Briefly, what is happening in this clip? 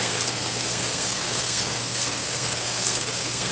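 Pencil painting machine running: a steady hiss over a constant low hum.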